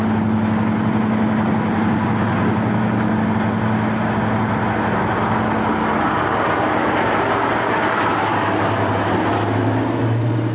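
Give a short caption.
Class 55 Deltic diesel-electric locomotive with only one of its two Napier Deltic 18-cylinder two-stroke engines running, passing close by. It makes a steady low hum over a loud drone of running noise.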